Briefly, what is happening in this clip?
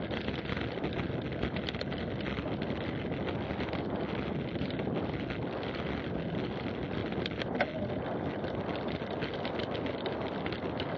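Wind rushing over the microphone of a camera riding on a mountain bike on a dirt and gravel track, mixed with tyre noise and scattered small clicks and rattles from the bike over the rough ground.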